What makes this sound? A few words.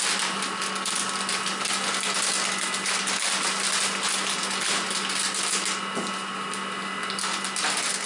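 bag sealer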